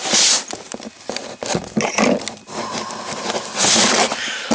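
Rustling and scraping handling noises with scattered light clicks and knocks, and a few short hissing bursts.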